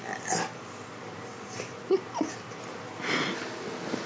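Six-month-old Saint Bermastiff puppy (Saint Bernard–mastiff cross) making small noises: faint breathing and sniffing, with two short squeaks in quick succession a little past the middle.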